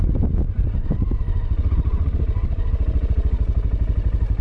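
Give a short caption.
Aprilia Pegaso motorcycle's single-cylinder engine running at riding speed, with wind buffeting the camera microphone as a heavy low rumble.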